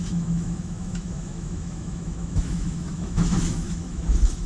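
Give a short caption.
Running noise of a moving regional passenger train heard from inside the carriage: a steady low rumble and hum.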